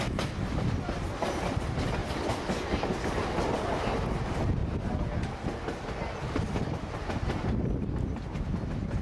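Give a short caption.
Narrow-gauge passenger train running along the track, heard from beside a moving coach: a steady rumble with the wheels clacking over the rail joints.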